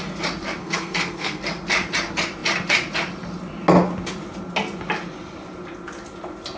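A wooden pepper mill being twisted, making a quick run of short grinding rasps, about five a second, for roughly three seconds. About three and a half seconds in comes a sharp knock, the loudest sound, as the mill is set down on the wooden board, followed by a few light clinks of a spoon stirring in the pot.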